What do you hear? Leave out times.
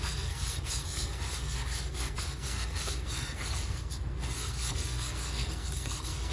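Steady wet rubbing as a gloved hand scrubs an abrasive matting paste around a wet epoxy-coated tumbler, dulling its glossy resin to a matte finish.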